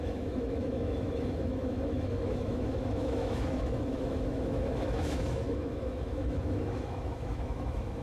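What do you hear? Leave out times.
GTW 2/6 diesel multiple unit running at speed, heard from the driver's cab: a steady drone from its diesel engines over the rumble of wheels on rail. It is broken by a few brief louder rushes of track noise.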